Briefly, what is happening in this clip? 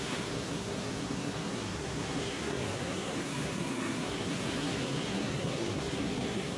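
Ocean surf breaking on a sandy beach.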